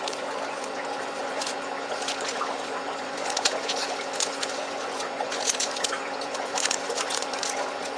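Small clear plastic bags of nail spangles being handled, giving scattered crinkles and light clicks, thickest in the second half, over a steady background hum and hiss.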